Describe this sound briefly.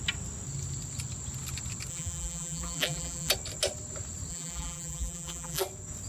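Ratchet wrench clicking in several short bursts, with scattered sharp metal clinks of tools, as bolts on a diesel engine's intake are turned.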